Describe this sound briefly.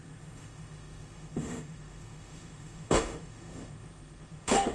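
Kitchen clatter.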